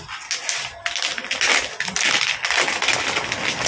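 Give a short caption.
Clear plastic packaging crinkling and rustling as hands handle a packed suit set, with a few sharp thumps.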